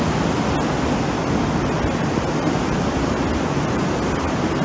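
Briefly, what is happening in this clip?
Sea surf: small waves breaking and washing up the shore in a steady, continuous rush.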